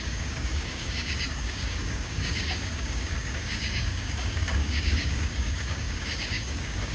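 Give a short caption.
Crickets chirping in a steady, evenly spaced rhythm, with a continuous higher insect trill behind them and a low steady rumble underneath.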